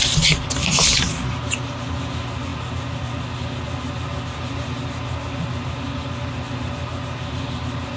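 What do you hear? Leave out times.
Steady low background hum, like a fan or air conditioner.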